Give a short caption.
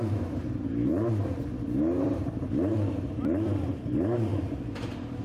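Mitjet 1300 race car engine revved in repeated throttle blips while the car stands still.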